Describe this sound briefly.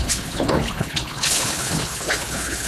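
Water spraying steadily from a hose spray nozzle over a wet dog's coat, splashing and dripping into a bathtub.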